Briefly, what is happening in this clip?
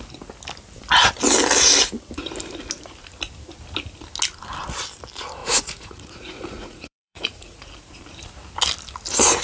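Close-miked mukbang eating: wet chewing, lip smacking and crunchy bites of a meal of beef foot, rice, chili sambal and raw vegetables, eaten by hand.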